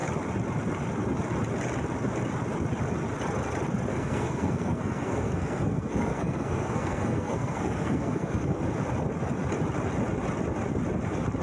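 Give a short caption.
Steady wind rumble on the microphone of a moving motorcycle, mixed with road and engine noise, unbroken throughout.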